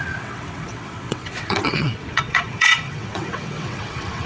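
Several short, sharp metallic clinks and taps as hand tools and loose metal parts are picked up and set down, the loudest about three seconds in.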